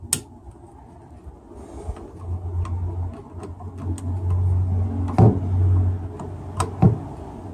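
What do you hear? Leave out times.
Small torque wrench and socket tightening bolts on the plastic solenoid lead frame of a ZF 6HP26 transmission: a series of sharp, irregularly spaced clicks, about ten in all.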